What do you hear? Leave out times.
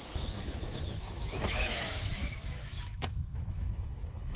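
Large 6S electric RC truck being driven hard over dirt and grass. Its motor whines up and down with the throttle.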